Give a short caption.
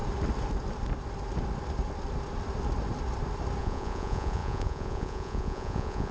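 A car driving at steady highway speed: a constant low rumble of tyres on pavement and engine, with a faint steady hum over it.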